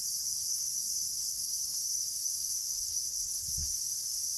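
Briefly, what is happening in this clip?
A steady, loud, high-pitched insect chorus.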